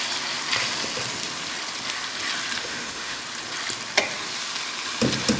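Pumpkin halwa sizzling in desi ghee over a low flame while a wooden spatula stirs crumbled khoya through it, with a few sharp knocks of the spatula against the pan in the second half.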